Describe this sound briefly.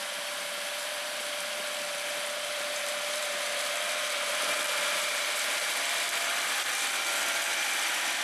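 John Deere 9360R four-wheel-drive tractor running as it pulls a Brent 1082 grain cart, a steady engine sound mixed with mechanical rattling.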